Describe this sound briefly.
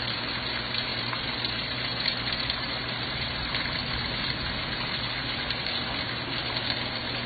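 Heavy rain and floodwater rushing along a flooded street: a steady, even wash of water noise.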